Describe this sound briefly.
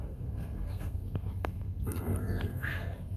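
Footsteps on dry grass and patchy snow, with soft rustling and occasional light clicks over a steady low hum.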